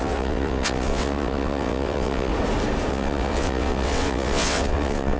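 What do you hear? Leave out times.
A New York City subway work train rolls past close by in an underground station: a steady low rumble of steel wheels on rail that slowly builds.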